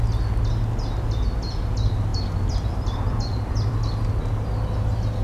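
A small songbird singing a rapid, even series of short, high, falling notes, about three or four a second, over a faint low rumble of wind.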